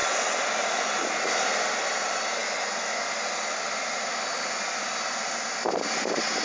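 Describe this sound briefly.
Cat 924H wheel loader's diesel engine running under load as it pushes soil.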